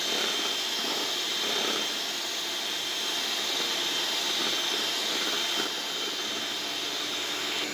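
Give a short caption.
Electric hand mixer with twin beaters running steadily with a high whine, whipping cream and milk into a thick foam.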